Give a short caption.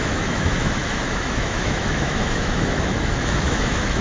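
Wind buffeting the microphone over a steady wash of surf.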